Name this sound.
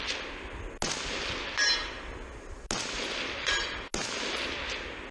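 rifle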